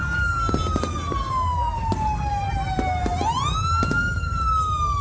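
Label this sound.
siren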